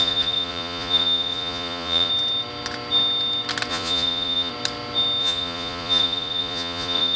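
Notifier fire alarm panel's trouble beeper sounding a steady high beep about half a second long, once a second, signalling a lost SLC (signaling line circuit) while the addressable module is disconnected. A steady electrical hum runs underneath, with a few small clicks about three and a half and four and a half seconds in.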